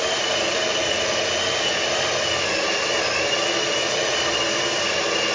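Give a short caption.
Cordless drill turning a bi-metal hole saw into the edge of a hollow-core wooden door, cutting the latch bore. A few short trigger pulls.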